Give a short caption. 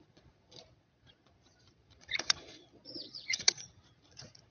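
Grey francolins dust-bathing in dry sand: irregular scratching, scuffing and rustling of sand and feathers.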